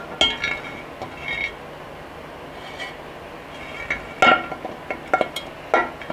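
Cast aluminium timing cover of a Pontiac 350 V8 clinking against the engine block and its studs as it is pushed into place: a scatter of light, ringing metallic clinks, the sharpest about four seconds in.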